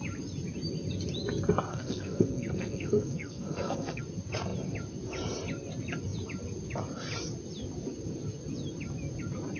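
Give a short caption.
River-side ambience.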